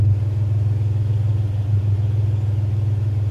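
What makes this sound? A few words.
truck engine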